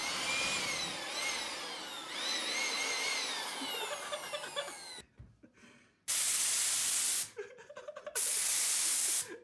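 Handheld electric blower running for about five seconds, its motor whine rising and falling several times as the trigger is worked. Then a gravity-feed spray gun on an air hose is fired in three hissing bursts of about a second each.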